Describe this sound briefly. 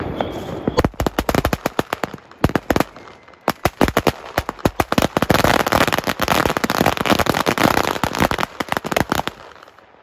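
A long string of firecrackers going off in rapid, overlapping bangs.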